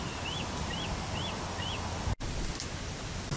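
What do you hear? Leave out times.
A bird calling faintly.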